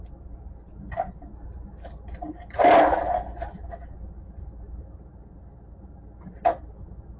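Hard plastic clatter as a printer-scanner's scan-head carriage is worked free of its housing and handled: one short loud rattle about three seconds in, with a single click before it and another near the end.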